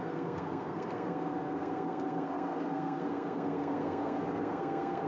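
Steady road and engine noise inside the cabin of a moving car, with a faint steady high tone coming in about half a second in.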